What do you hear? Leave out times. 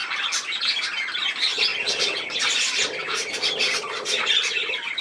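A flock of budgerigars chattering continuously, many chirps and squawks overlapping.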